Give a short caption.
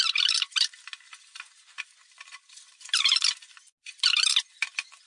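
Wire being wound by hand onto a welding-machine transformer's plastic bobbin: scraping and rustling as the wire rubs over the coil and the bobbin's edges, in short spells with pauses between.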